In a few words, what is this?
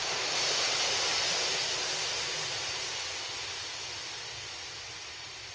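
electric train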